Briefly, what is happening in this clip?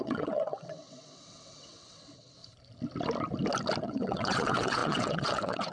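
Scuba diver breathing underwater through a regulator.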